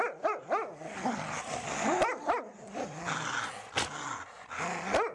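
Dogs growling and yipping in play during a tug-of-war over a squeaky toy: a rapid run of short rising-and-falling whiny calls, several a second, with a few sharp clicks.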